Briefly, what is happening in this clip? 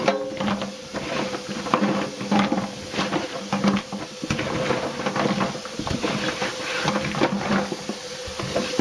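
Hulled black walnuts churned by gloved hands in a stainless steel sink of water, clattering and knocking against each other and the sink in a dense, irregular stream of clicks.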